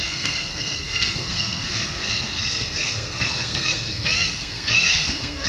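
Repeated short, high-pitched animal chirps and squeals, louder twice about four and a half seconds in.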